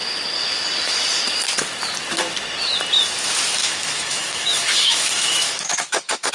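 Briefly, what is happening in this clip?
A wood fire burning under a cooking pot, with birds chirping and an insect's steady high tone.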